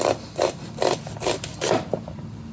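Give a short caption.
Kitchen knife cutting the kernels off fresh sweet corn cobs on a cutting board.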